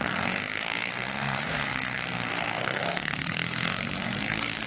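Motocross bike engines revving hard and easing off as the bikes ride through the turns. The pitch rises and falls continuously.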